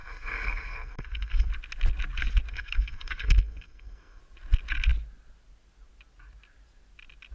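Crackling scrape and crunch of snow under a rider sliding through powder, with wind rumbling on the camera's microphone. A couple of knocks come between about three and a half and four and a half seconds in as the rider stops; after that it is much quieter, with a few scattered clicks.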